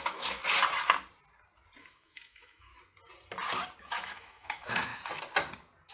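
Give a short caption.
Irregular clicks, knocks and metallic clatter of a motherboard being fitted back into a steel desktop PC case by hand.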